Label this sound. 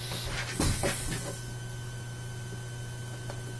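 hum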